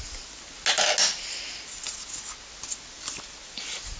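Cardstock being handled and laid onto an inked rubber background stamp, with faint paper rustles and two sharp clicks close together about a second in.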